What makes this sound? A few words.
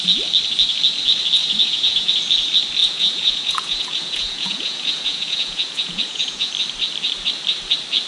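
wildlife chorus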